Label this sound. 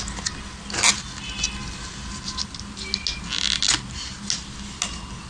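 cardboard box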